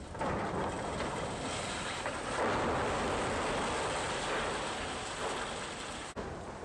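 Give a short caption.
Komatsu excavator demolishing a building: a continuous rumbling crash of breaking timber and masonry falling onto debris, mixed with the hiss of a water hose spraying the wreckage.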